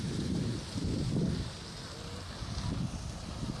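Wind buffeting a clip-on microphone: an uneven low rumble and rush of noise.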